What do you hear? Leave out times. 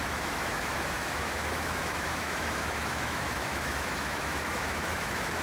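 River in flood after heavy rain: fast brown floodwater rushing in a steady, unbroken hiss.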